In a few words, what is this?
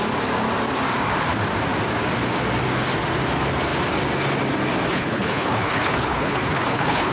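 traffic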